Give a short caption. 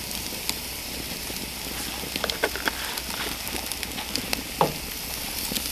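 Wild hog tenderloins sizzling on a steel grill grate over an open wood fire: a steady hiss with scattered crackles and pops.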